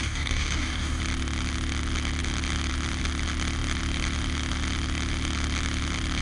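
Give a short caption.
Harley-Davidson Sportster's V-twin engine running on the road at cruising speed.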